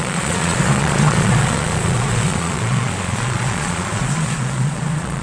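Road traffic passing close by: a low, steady engine hum that swells about half a second in and slowly eases off.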